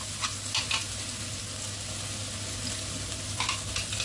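Coarsely blended shallot, garlic and bird's-eye chilli paste sizzling as it is scraped into hot oil in a non-stick pan, a steady frying hiss with scattered sharp clicks.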